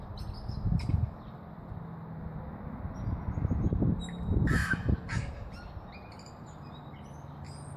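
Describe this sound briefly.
Tui singing: scattered short, high notes and clicks.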